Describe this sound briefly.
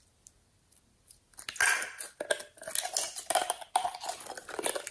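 Clear purple jelly slime squelching and popping with sticky clicks as fingers pull it out of a plastic container and stretch it. The sounds come in bouts.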